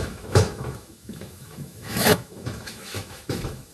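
Handling noises as a glass pie dish is picked up off the counter and carried away: a few short scraping and rubbing sounds with light knocks, the loudest a little past the middle.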